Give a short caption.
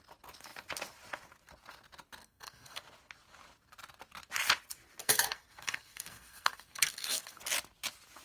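Scissors snipping through a sheet of squared notebook paper, cutting out a curved paper template, with the paper rustling and crinkling as it is turned in the hand.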